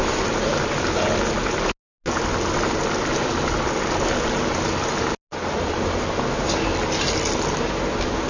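Potato and green pea kurma bubbling steadily in a metal pot as ground coconut-cashew paste and liquid are poured in, with a brief louder stretch about five and a half seconds in.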